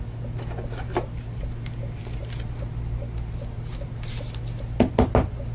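A sleeved trading card sliding into a rigid plastic top loader, with soft plastic rustling and small clicks, then three sharp plastic clicks in quick succession about five seconds in, over a steady low hum.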